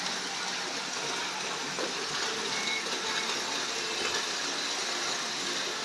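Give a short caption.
Water falling in thin sheets from the spouts of a stone garden waterfall and splashing steadily into its shallow pool.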